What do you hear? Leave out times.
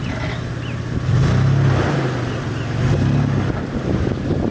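Third-generation Toyota 4Runner's engine running at low revs as it crawls over loose dirt mounds.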